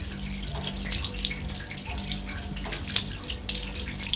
Gießen, Deutschland - Regenrinne Floristenzelt
Early evening, a rainy day. Next to the florist's tent, water trickles from a drain. Recorded with a zoomH4N
Giessen, Germany